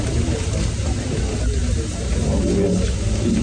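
Room tone: a steady low hum, with faint background voices about two to three seconds in.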